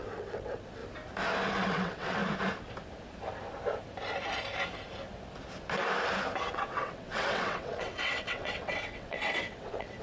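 Metal spirit level sliding and rocking on a wooden cutting board: metal rubbing and knocking lightly on wood in a few short bouts, the loudest about five and a half seconds in. The level wobbles because the board's surface is uneven.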